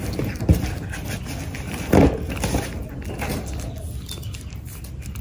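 Kitten eating wet food from a plastic bowl: small soft chewing and licking clicks. One sharp knock about two seconds in and a lighter one earlier.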